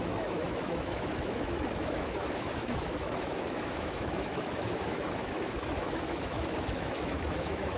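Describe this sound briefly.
Heavy rain pouring down on and around a thatch-and-tarpaulin shelter, a steady dense hiss.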